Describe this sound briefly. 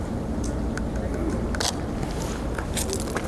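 DSLR shutter firing.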